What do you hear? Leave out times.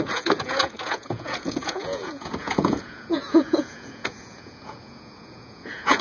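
A Brittany dog scampering on wooden deck boards: rapid clicks and scuffs of its nails.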